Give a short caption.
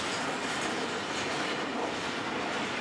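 Union Pacific double-stack container freight cars rolling past, a steady loud rumble of steel wheels running on the rails.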